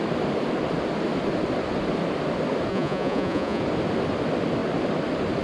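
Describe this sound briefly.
Shallow, rocky creek running over cobbles: a steady rush of water.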